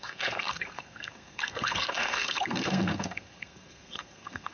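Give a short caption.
Water splashing and dripping as a hooked piranha is lifted from the river in a fish gripper, with a few sharp knocks against the side of a small boat.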